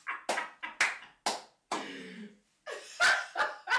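Hands clapping: a run of sharp single claps about two a second, with a short vocal cry that falls in pitch about halfway through.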